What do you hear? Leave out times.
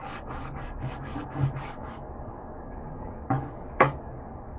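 A cleaver sawing back and forth through raw meat with skin on a cutting board.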